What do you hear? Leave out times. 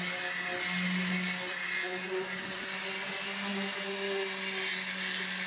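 Handheld electric sander running continuously while sanding back the painted roof of a bus: a steady motor hum over a rasping hiss, its pitch wavering slightly now and then.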